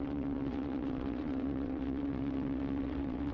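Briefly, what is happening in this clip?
Motorcycle engine running at cruising speed, heard from the bike itself over a steady rush of wind and road noise.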